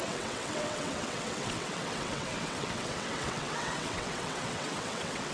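Steady rushing outdoor noise, with faint voices of people in the distance.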